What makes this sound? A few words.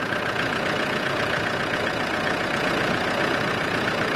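diesel engine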